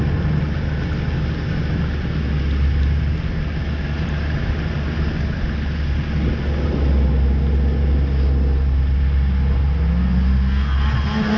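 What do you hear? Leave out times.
Snowmobile engine heard from on board while riding, running steadily.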